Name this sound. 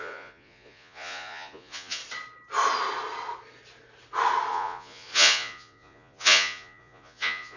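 cable machine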